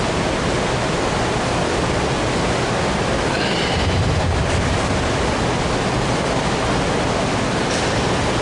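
Steady, even hiss of background noise, with one brief faint sound about three seconds in.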